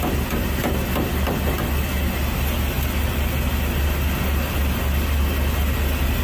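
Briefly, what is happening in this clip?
A 2013 Ford F-150's 3.7-litre V6 idling steadily.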